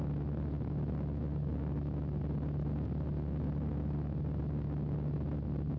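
Cessna 152's four-cylinder Lycoming O-235 engine and propeller droning steadily in flight, heard from inside the cabin.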